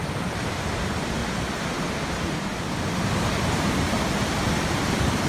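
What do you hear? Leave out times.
Muddy floodwater rushing through a swollen river channel and over the ground: a steady, loud rush of water.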